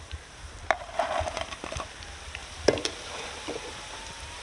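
Crumb-coated fish sizzling in hot oil in a metal wok while a wire mesh skimmer scoops the pieces out. The skimmer clinks sharply against the pan twice, about a second in and again near three seconds.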